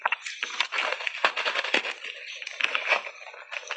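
Close-miked chewing of a bite of refrozen ice coated in matcha powder: a quick, uneven run of sharp cracks and crunches as the ice breaks between the teeth, thickening into a denser crunch near the end.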